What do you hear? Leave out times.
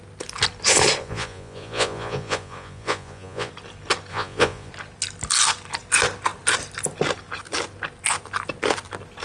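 Close-miked mouth sounds of someone eating: steady chewing with many small wet clicks, broken by about five louder, sharper crunches as crisp food is bitten.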